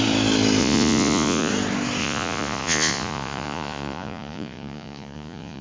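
A motor vehicle passes close by: its engine hum is loudest about a second in, then fades away over the next few seconds. A short, sharp noise comes about three seconds in.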